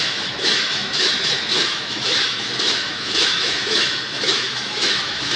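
A procession band's drums and cymbals beat about twice a second, with the dense noise of a large crowd underneath.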